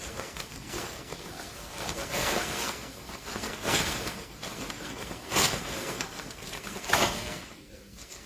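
Starched cotton fabric strips and wired ribbon rustling as they are handled and pulled down on a ragbow, with a few sharper swishes, the loudest past the middle of the stretch.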